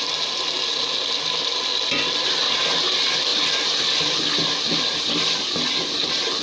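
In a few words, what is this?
frying food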